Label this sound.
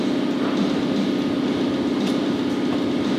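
cut-off tool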